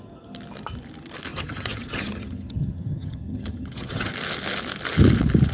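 Plastic instant noodle packet crinkling and rustling in the hands as it is torn and emptied over the pot. There are two dull low thumps, about 3 seconds in and about 5 seconds in, the second one the loudest.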